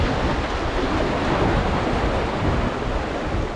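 Sea waves washing and splashing against the concrete tetrapod blocks of a breakwater, with wind noise buffeting the microphone.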